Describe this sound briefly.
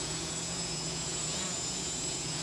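X525 quadcopter's motors and propellers buzzing steadily in flight, the pitch wavering up and down as the throttle changes.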